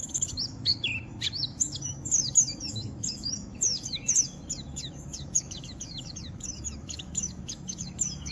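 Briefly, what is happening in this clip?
White-eye (pleci) singing its rough, rapid 'ngeriwik' chatter.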